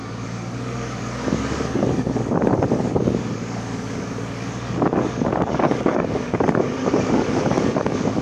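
Vehicle engine running with a steady low hum, heard from inside the cab. Twice, from about one and a half seconds in and again from about five seconds in, wind buffets the microphone in long rough stretches.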